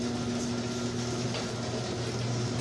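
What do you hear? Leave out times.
Old garage door opener running, closing a wooden sectional garage door: a steady motor hum with continual rattling and clatter from the door and track.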